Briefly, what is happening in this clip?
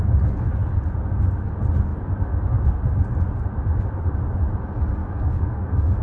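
Steady low road-and-tyre rumble of a 2024 Toyota RAV4 Limited being driven, with a few faint knocks scattered through it.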